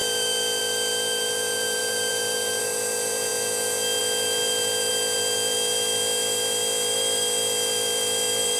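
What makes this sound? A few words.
die grinder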